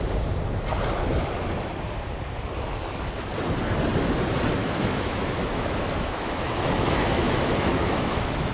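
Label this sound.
ocean surf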